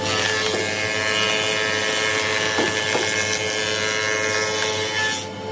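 Stationary belt sander sanding the face of a thin wood panel. An even abrasive hiss starts just after the beginning and stops about five seconds in, over the steady hum of the running machine.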